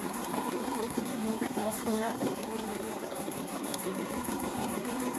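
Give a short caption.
Bernina domestic sewing machine stitching steadily during free-motion ruler quilting.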